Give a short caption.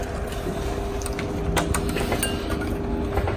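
Small clicks and rattles of cables and a USB plug being handled and plugged into a car head unit's wiring against its metal chassis, a few separate sharp clicks over a steady low hum.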